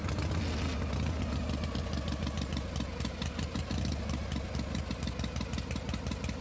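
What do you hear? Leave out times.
Small single-cylinder stationary engine starting and running with a fast, even chug, for a miniature model engine belt-driving a toy oil mill.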